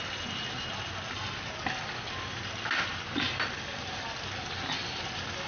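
Kaleji (liver) masala bubbling and sizzling steadily in a pan on the stove as it simmers down, oil separating from the gravy. A few short sharp clicks break through, the loudest about two and a half seconds in.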